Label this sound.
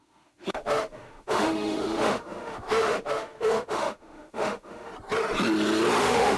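bear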